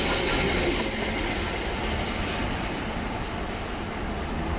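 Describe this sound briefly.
An Odakyu 3000-series and 5000-series coupled electric train passes over a level crossing.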